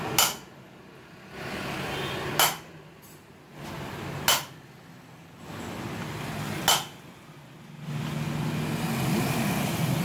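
Four sharp metal hammer strikes, about two seconds apart, on a socket used as a drift to drive the rear wheel bearing in the brake drum hub of a Maruti Alto 800. A steady low rumble grows louder near the end.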